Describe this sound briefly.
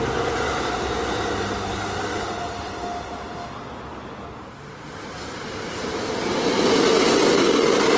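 An Amtrak P42DC diesel locomotive's multi-chime air horn sounds several blasts.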